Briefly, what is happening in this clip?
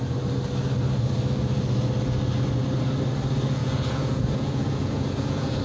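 A train running at speed, heard from a coach hauled by a WDP4D diesel locomotive. A steady wind-and-rail rumble runs under the engine's low drone, and a faint whine slowly rises in pitch as the train gathers speed.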